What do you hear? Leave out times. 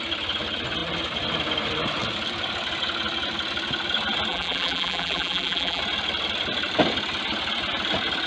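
Ford 4560 tractor's three-cylinder diesel engine running steadily under load as it hauls a loaded trailer slowly over a field bank.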